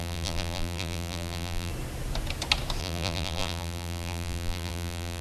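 Typing on a computer keyboard: a run of quick, irregular key clicks through the first half, thinning out later, over a steady low hum.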